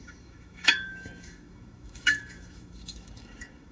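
Metal weather vane parts clinking together as they are handled: two sharp clinks with a brief ring, about a second in and just after two seconds, then a few lighter ticks.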